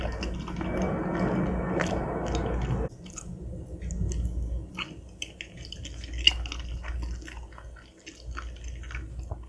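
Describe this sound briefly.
Close-miked chewing of soft, cheesy macaroni and cheese: wet, squishy mouth sounds and small clicks.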